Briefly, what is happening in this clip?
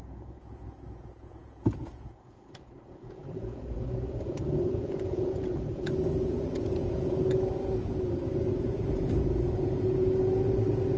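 Car engine and tyre rumble heard from inside the cabin.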